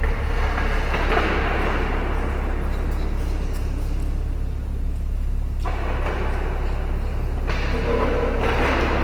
Centre Nord, Dijon, France - Cathédrale Saint-Bénigne de Dijon
zoom H4 with SP-TFB-2 binaural microphones
20 May 2012